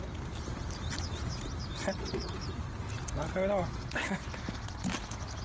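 Outdoor ambience with a low wind rumble on the microphone, faint voices in the background and a few sharp handling clicks.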